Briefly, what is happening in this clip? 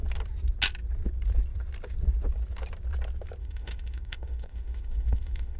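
Irregular metallic clicking and jingling of a hand tool working a small Torx bolt loose, over a steady low rumble.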